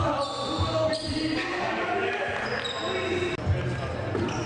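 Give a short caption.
Basketball dribbled on a hardwood gym floor amid players' voices and calls, with the echo of a large gymnasium.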